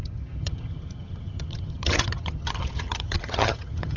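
Plastic pouch of chum pellets rustling as it is opened and a mesh chum bag is pulled out of it, in two bursts, about halfway through and near the end. Steady low wind rumble on the microphone runs underneath.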